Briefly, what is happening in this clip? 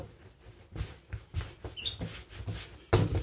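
Hands kneading moist, elastic brioche dough on a countertop: irregular slaps and thumps with short squeaks.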